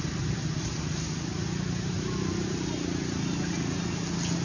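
Steady low rumble, like an engine running, with indistinct voices talking in the background.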